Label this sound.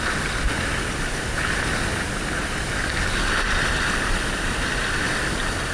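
boat hull water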